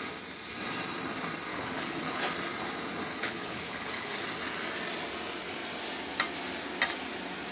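Steady rushing noise of a lit gas hob burner flame, with a few sharp clicks near the end.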